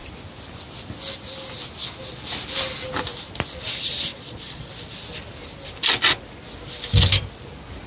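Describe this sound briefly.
A cloth rubbed over an M95 bayonet's blade and wooden grip in a series of short wiping strokes.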